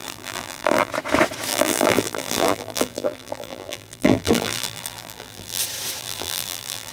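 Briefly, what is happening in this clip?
Cardboard shipping box and its paper packaging being handled and opened, crinkling and rustling in irregular bursts, with a few sharp knocks.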